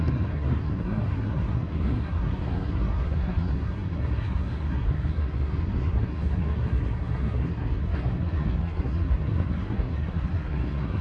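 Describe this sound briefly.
Freight train tank cars rolling past: a steady, heavy rumble of steel wheels on rail.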